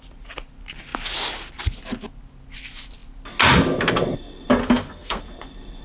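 Banana leaf rustling as it is folded around sticky rice, then a gas stove burner lighting with a sudden whoosh about three and a half seconds in, followed by a few sharp metallic clinks from the wire grill rack over the burner.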